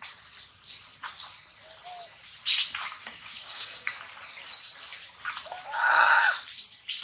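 Baby macaque crying: a run of short, high squeaks and whimpers, with one longer, louder cry about five and a half seconds in.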